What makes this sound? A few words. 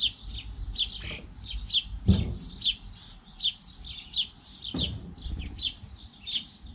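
sparrow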